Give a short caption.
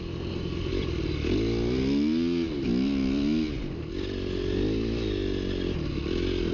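Dirt bike engine revving up and falling back again and again as it is ridden.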